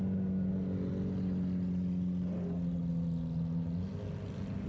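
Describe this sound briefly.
Lamborghini Murciélago SV's V12 running steadily at low revs with a deep hum as the car rolls slowly past.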